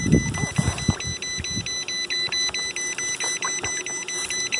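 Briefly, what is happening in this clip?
Humminbird fish finder's shallow-water alarm going off.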